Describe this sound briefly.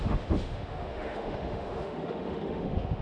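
Wind buffeting the microphone over the wash of water around a small boat at sea.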